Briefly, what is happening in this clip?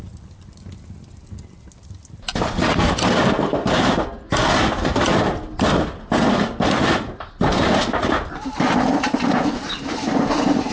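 A faint low rumble.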